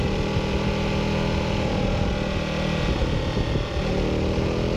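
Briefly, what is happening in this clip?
Ducati 1299 Panigale's 1285 cc Superquadro V-twin engine at high revs on track.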